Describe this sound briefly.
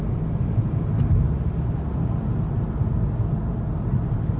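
Steady low rumble of a car's tyres and engine at motorway speed, heard from inside the cabin.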